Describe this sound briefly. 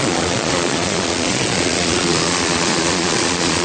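Waterfall water rushing steadily, white water cascading over rocks in a continuous, even rush.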